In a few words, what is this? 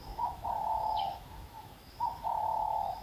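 dove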